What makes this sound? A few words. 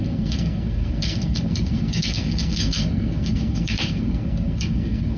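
cat playing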